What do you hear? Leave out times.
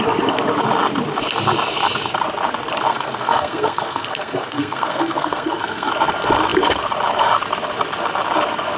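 Scuba diver breathing through a regulator underwater.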